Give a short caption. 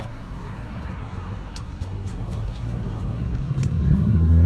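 Street traffic.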